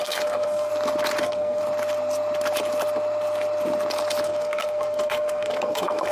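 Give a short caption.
Handling noise as small items are packed into a Louis Vuitton Pochette Métis leather handbag: scattered clicks, taps and rustles of objects against the bag and each other, over a faint steady hum.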